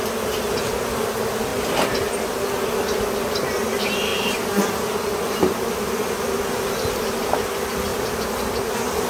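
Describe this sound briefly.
Honeybee colony buzzing in a steady, even hum, with a few brief faint clicks scattered through it.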